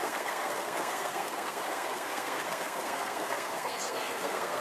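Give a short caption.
Heavy cloudburst rain falling steadily on a gravel road and tall grass: a dense, even hiss of countless drops that doesn't let up.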